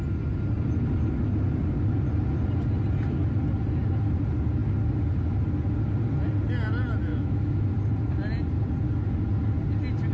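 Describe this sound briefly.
Loud, steady low rumble inside a jet airliner's cabin as it rolls along the runway after landing.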